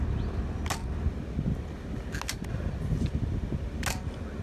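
Nerf Alphastrike Optic QS-4, a spring-powered four-shot dart pistol, firing three shots about a second and a half apart. Each shot is a short, sharp snap.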